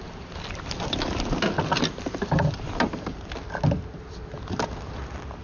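Knocks and clatter against a paddle kayak's hull, a scatter of clicks with two louder thumps about two and a half and three and a half seconds in.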